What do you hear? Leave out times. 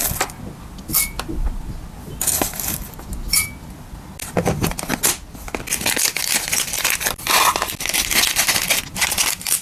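Small clear plastic snack bags crinkling and rustling in the hands as they are filled and handled, with irregular sharp clicks and taps of plastic.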